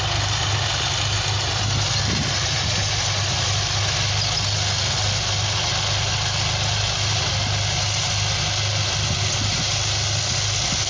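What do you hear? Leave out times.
John Deere tractor's diesel engine running steadily under load as it pulls a tined cultivator through tilled soil, a low, even drone.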